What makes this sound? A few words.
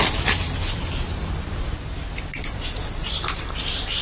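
plastic wrap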